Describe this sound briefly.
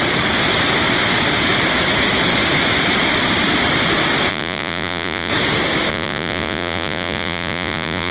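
Rushing mountain creek cascading over rocks.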